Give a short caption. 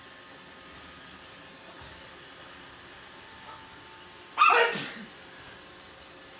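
Teacup chihuahua barking over the steady hum of a running robot vacuum.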